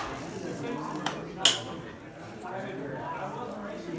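Two sharp clicks about a second and a half apart from the start, the second one louder: cycling shoe cleats snapping into clipless pedals as the rider mounts the bike on the trainer. Indistinct voices in the room run underneath.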